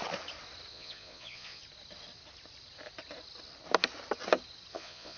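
Lion chewing a small plastic bottle: a few sharp crinkling crackles, the loudest about four seconds in and again half a second later, over a steady high hum of insects.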